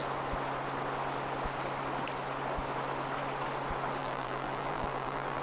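Steady hiss of a heavily gain-boosted field recording, with a low hum and faint low thumps at a regular beat of about one a second. A single sharp click comes about two seconds in.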